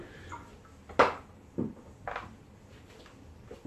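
A few faint clicks and knocks, one sharper than the rest about a second in, from handling the small plastic tap at the end of a homebrew siphon tube as it is opened to start the wine flowing.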